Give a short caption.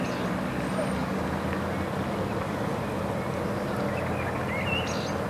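Many small songbirds chirping and twittering over a steady low engine hum.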